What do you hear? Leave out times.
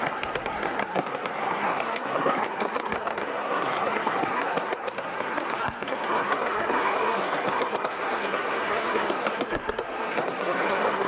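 Miniature railway train running along its track, heard from on board.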